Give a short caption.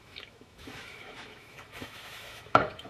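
Chewing a bite of a toasted grilled cheese sandwich, with small mouth and crust noises.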